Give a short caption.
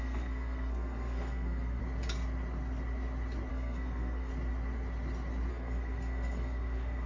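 Steady low hum and hiss of background noise, with a constant faint high whine and a few faint clicks.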